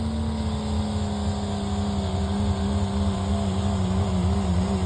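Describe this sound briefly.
Turbocharged diesel pickup engines at full throttle pulling a weight-transfer sled, each held at a steady high rev.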